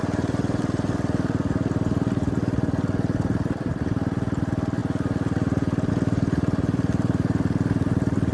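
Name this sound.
motorcycle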